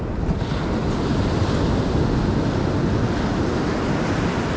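Ocean surf breaking and washing up the beach, a steady rushing that swells about half a second in, with wind buffeting the microphone.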